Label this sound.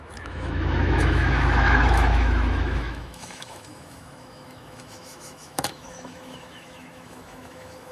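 vehicle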